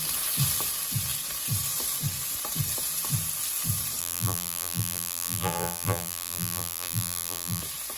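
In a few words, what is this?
frying food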